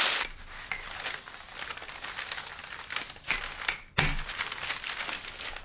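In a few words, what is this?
parchment paper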